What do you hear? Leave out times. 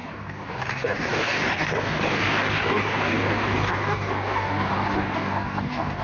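Water splashing and churning as people thrash and swim in a river, in two long bouts.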